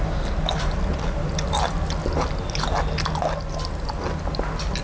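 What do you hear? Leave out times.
Close-miked chewing of masala-coated bitter gourd and rice eaten by hand: wet mouth sounds with frequent small clicks and smacks.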